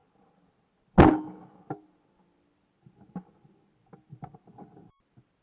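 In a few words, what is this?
shotgun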